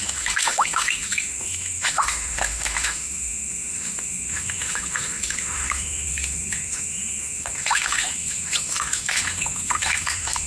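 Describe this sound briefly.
Hands sloshing a whole catfish in a plastic basin of water.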